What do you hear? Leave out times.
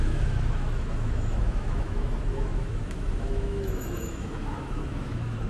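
City street ambience: motor traffic running steadily, with scattered voices of people passing.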